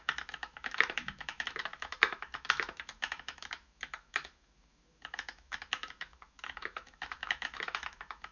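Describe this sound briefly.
Typing on a Whale 75 mechanical keyboard with brass plate, GMK keycaps and Infinity key Cow linear switches (UHMWPE housings, 63.5 g) lubed with Krytox 205g0. Dense runs of key clacks are broken by a few brief pauses.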